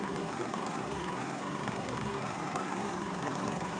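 Self-propelled walk-behind gasoline lawn mower's small single-cylinder engine running steadily at an even speed, just brought back to running order after repairs, with some fine tuning still to do.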